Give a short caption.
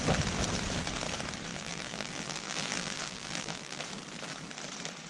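Rain pattering on a tent.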